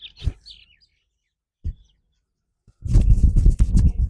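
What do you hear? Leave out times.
Small birds chirping a few quick notes.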